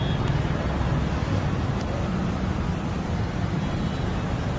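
Steady street traffic noise at low speed: the engines and tyres of a car, motorbikes and auto-rickshaws passing close by.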